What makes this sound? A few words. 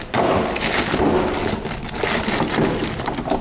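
plastic bag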